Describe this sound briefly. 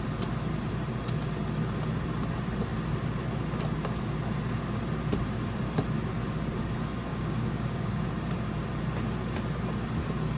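Steady low mechanical hum, with a few faint metal clicks as a long nut is turned by hand onto the slideout gearbox's pulley rod.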